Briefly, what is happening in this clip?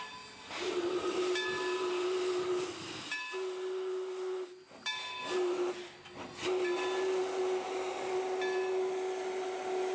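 Steam locomotive whistle blowing a series of blasts over the hiss of steam: a long one, a shorter one, a brief toot.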